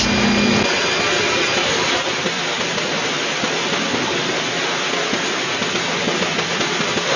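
Steady rushing air noise of an electric fan, with one sharp metal click near the start as a hand tool strikes the snap-button press's shaft, and a low hum that stops about half a second in.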